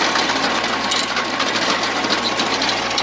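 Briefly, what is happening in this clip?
John Deere 2320 compact diesel tractor running while it tows a 48-inch Agrifab plug aerator, the aerator's tines and weighted frame clattering steadily as they work through the turf.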